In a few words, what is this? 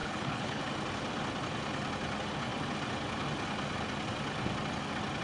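diesel engine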